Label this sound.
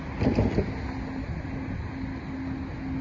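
wind noise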